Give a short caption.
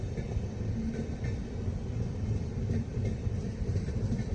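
Double-decker LHB passenger coaches rushing past at speed: a loud, steady rumble with fast wheel clatter on the rails.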